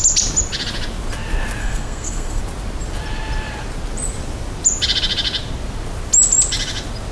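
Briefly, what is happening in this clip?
Birds chirping in short, scattered calls, over a low steady rumble.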